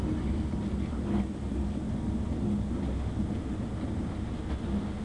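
Steady low rumble of running gear heard from inside a Class 458 'Juniper' electric multiple unit moving at low speed along a station platform, with a steady low hum under it.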